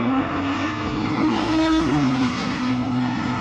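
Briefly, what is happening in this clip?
Race car engine at full throttle climbing a hill-climb course.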